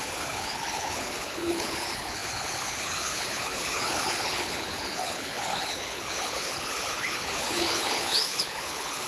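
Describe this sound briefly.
Electric 1/8-scale RC truggies racing on a dirt track: high-pitched motor whines that rise and fall as the trucks accelerate and brake, over a steady rush of tyre and track noise.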